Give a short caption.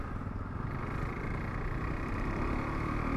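KTM RC 390's single-cylinder engine running as the bike is ridden slowly in traffic.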